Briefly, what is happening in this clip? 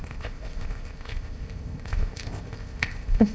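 Close-miked chewing of a mouthful of avocado toast, with many small wet mouth clicks.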